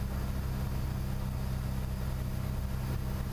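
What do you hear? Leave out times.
Piper PA-28 Warrior III's four-cylinder Lycoming engine and propeller droning steadily, heard inside the cabin on final approach.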